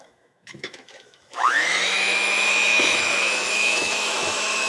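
Electric hand mixer switched on about one and a half seconds in, its motor whine rising quickly to speed and then running steadily as the beaters mix eggs, melted butter and sugar in a plastic bowl. A few handling knocks come before it starts.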